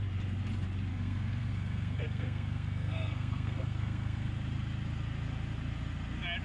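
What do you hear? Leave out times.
Auto-rickshaw engine running steadily as the three-wheeler drives along, heard from inside the open cabin.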